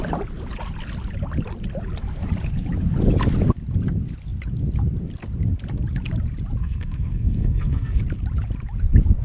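Kevlar canoe being paddled across a lake: paddle strokes splashing and dripping and water lapping the hull, with wind rumble on the microphone.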